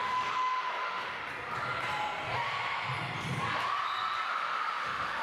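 A volleyball being hit a few times, each a sharp smack, over overlapping voices of players and spectators calling out.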